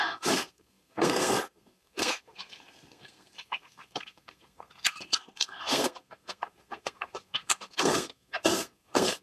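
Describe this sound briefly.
Close-miked slurping of stir-fried noodles and wet chewing: a long series of short, irregular slurps, some drawn out, with quieter chewing between.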